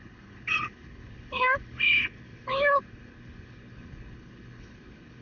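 A silver tabby domestic shorthair cat gives four short meows in quick succession, from about half a second in to about two and a half seconds in.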